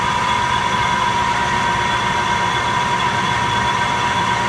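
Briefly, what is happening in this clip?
Metal lathe running steadily with its chuck and steel workpiece spinning, a steady high whine sitting over the machine's running noise.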